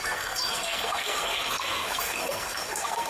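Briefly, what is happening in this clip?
Water trickling: a continuous patter of small drips and bubbling splashes.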